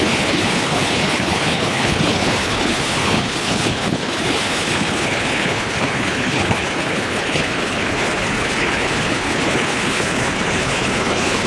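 Muddy floodwater rushing in a fast, churning torrent: a loud, steady rush of water, with wind buffeting the microphone.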